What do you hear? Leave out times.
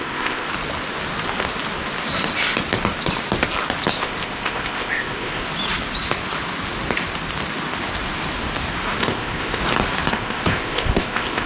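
Steady rain falling, with many irregular raindrops tapping close by.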